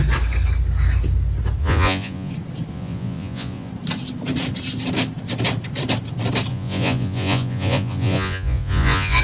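Hand file drawn in repeated short strokes across the milled metal surface of a mill table, a faint scraping rasp. It is dressing down a slightly high back edge left by cutting with an out-of-tram head.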